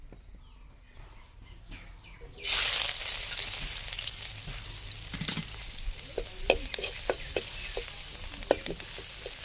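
Food sizzling in a hot pan, the hiss starting suddenly about two and a half seconds in as it hits the oil, with clicks and taps of a utensil stirring.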